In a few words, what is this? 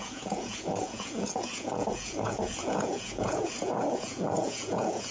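spoon stirring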